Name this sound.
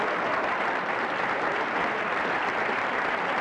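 applause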